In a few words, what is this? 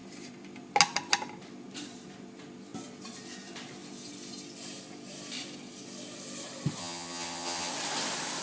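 liquid nitrogen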